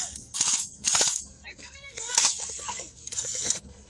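Airsoft M4 rifle firing short full-auto bursts, about six in all, each a rapid buzz of shots lasting a fraction of a second.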